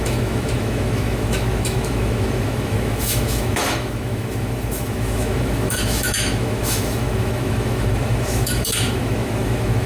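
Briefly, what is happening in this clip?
Sparse metallic clinks and knocks of a wrench and hand tools on a homemade threaded-rod harmonic damper installer.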